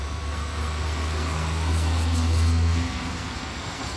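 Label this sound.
vehicle engine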